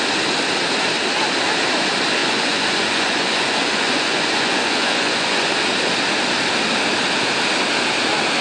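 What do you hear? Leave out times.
Iguazu Falls: a steady, loud rush of many large waterfalls plunging into a river gorge.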